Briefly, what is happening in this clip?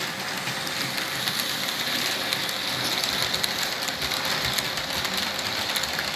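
Märklin H0 model steam tank locomotive and its passenger coaches running on the track, a steady rattle with many small clicks from the wheels and track.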